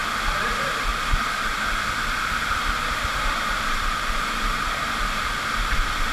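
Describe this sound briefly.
Underground waterfall pouring steadily into a rock pool in a cave, a constant rush of water.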